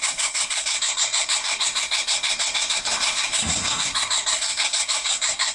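Parrot chick giving a rapid rasping begging call, about seven pulses a second, while being fed beak-to-beak by an adult parrot. It cuts off near the end.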